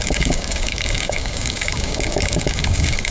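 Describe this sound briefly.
Muffled underwater sound through a GoPro Hero3's waterproof housing: a steady low rumble of moving water with intermittent swishes and scattered faint clicks.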